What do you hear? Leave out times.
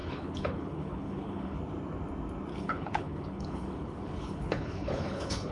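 Hot soup being ladled into a glass serving bowl: soft pouring and a few faint, sharp clicks of the plastic ladle against the glass, over a low steady background noise.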